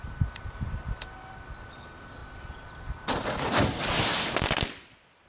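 Homemade firecracker made from a firework's contents going off about three seconds in: a crackling burst with several sharp cracks, lasting about a second and a half and cutting off abruptly.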